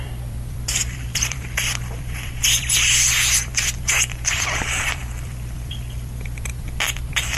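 Aerosol can of silicone oil spraying in two short hissing spurts, one about three seconds in and one about five seconds in. Small clicks of handling come before and after the spurts, and the oil is going onto stiff hop-up gears.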